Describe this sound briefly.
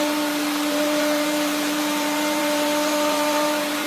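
Biesse Rover B 4.40 FT CNC router running, its spindle holding a steady high whine as the head machines a panel, with higher tones switching on and off.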